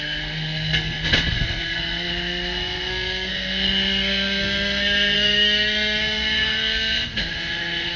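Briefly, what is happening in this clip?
Onboard sound of a Spec Racer Ford Gen3's four-cylinder engine at full throttle in third gear, its note rising slowly as the car gathers speed, with wind rushing past the open cockpit.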